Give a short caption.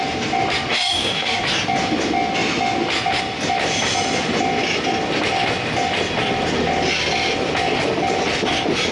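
Container wagons of a freight train rolling past close by, wheels clattering steadily over the rail joints. A steady pulsing tone sounds under the clatter throughout.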